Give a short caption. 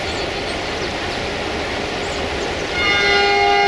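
Electroputere 060-DA diesel locomotive's horn sounding one long, steady blast.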